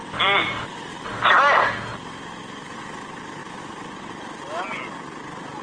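Electric propellers of the XPeng AeroHT X3 multirotor flying car running at lift-off and hover, a steady even noise with no clear pitch that takes over after about two seconds.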